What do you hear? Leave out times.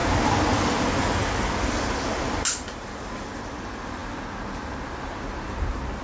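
Electric arc welding on a steel motorcycle frame: the arc runs steadily.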